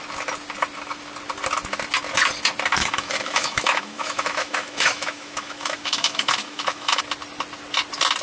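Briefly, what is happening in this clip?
Irregular clicks, taps and light metallic clinking from hands fitting a new defrost heater element into a Samsung fridge-freezer's evaporator, bending its soft aluminium retaining plates back over the element.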